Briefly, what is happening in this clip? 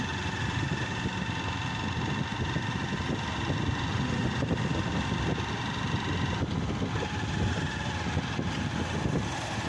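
Motorcycle engine running steadily as it rides slowly alongside a queue of idling cars, with steady traffic noise throughout.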